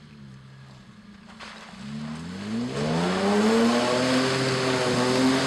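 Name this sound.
SUV engine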